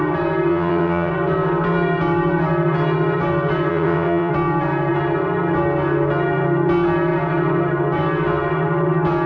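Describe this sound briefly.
Several electrically swung church bells ringing in full peal, heard close up inside the belfry.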